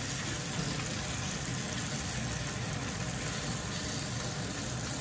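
Fish frying in hot oil in a pan: a steady, even sizzle.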